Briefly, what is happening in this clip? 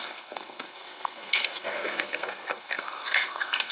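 Small clicks and knocks of snap-together plastic toy bricks as a building-block truck cab is handled and its hinged cab tilted.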